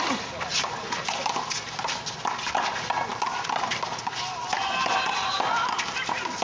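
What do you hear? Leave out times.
Rubber handball rally: sharp smacks of the ball being hit by hand and slapping the concrete wall and pavement, mixed with sneaker footsteps, scuffs and players' voices.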